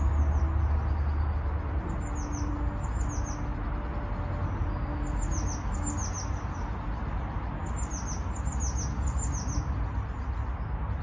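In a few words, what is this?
bird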